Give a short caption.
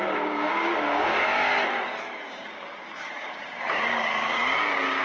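Monster truck's supercharged V8 revving hard, its note rising and wavering.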